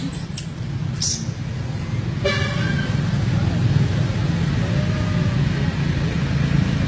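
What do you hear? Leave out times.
Road traffic.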